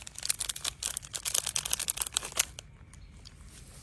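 Foil-paper ice cream cone wrapper being crinkled and torn open by hand: a rapid run of crackles and snaps that stops about two and a half seconds in.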